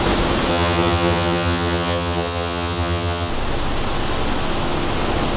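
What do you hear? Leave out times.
Processing-plant machinery running: a loud, steady rush of noise from a sunflower seed separator's vibrating air deck and fans as seeds flow across it, with a faint steady hum underneath.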